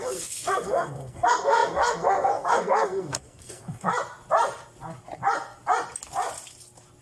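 Dog barking and whining in a string of short pitched calls while it is being lathered in a bath, a dense run of them early on giving way to separate calls about two or three a second.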